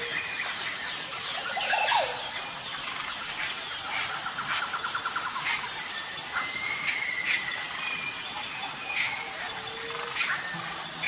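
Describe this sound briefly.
Woodland ambience: birds calling with short trills and whistles over a high, evenly repeated insect chirp.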